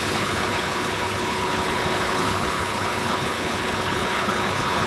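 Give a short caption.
Numatic Henry Hound HHR 200 canister vacuum running steadily with its Turbo Electric power head, the motor's steady whine and suction rush continuing as the powered brush sweeps up clumps of debris from a rug.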